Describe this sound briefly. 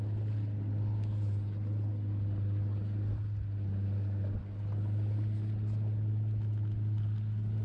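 Boat engine running steadily at an even pitch, a loud low drone that neither rises nor falls.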